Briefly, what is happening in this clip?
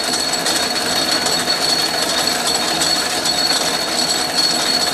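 Atlas metal lathe running under power, with a steady mechanical whir from its motor, belt drive and change gears and a thin constant high whine. A single-point threading tool is taking another pass, about five thousandths deep, in a steel bore.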